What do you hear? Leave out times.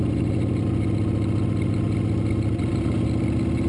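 Motorcycle engine running at a slow, steady parade pace, its pitch drifting gently up and down with small throttle changes.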